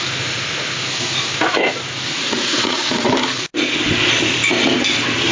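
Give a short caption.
Chicken and carrots frying in oil in a large metal pot with a steady sizzle. Diced bell peppers are tipped in and stirred with a spatula.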